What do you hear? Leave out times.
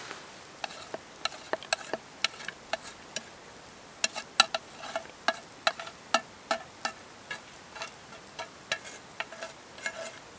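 A utensil tapping and scraping against a metal frying pan as a vegetable omelet is emptied onto a wooden plate: dozens of sharp clicks, each with a short metallic ring.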